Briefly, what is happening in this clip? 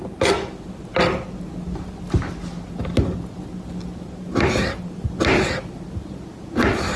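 Kitchen knife slicing pickled cucumbers on a cutting board.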